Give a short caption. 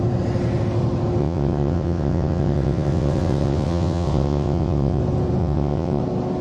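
Steady engine drone and tyre noise inside a vehicle cab at highway speed, with a constant hum over a low rumble.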